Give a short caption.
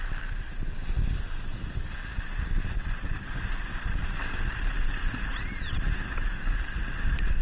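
Skis sliding over groomed snow with wind on the microphone.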